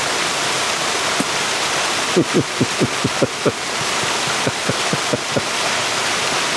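Steady rushing of a waterfall and stream. Around the middle come two quick runs of short clicks.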